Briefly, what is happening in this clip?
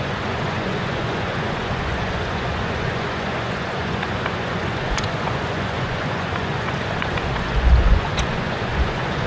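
Steady outdoor rushing noise, like flowing water or wind, with a few faint ticks and low thumps.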